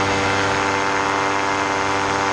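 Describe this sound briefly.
Vittorazi Moster 185 two-stroke paramotor engine and propeller running steadily at high power, pitch nearly constant, through the trike's takeoff run and climb-out.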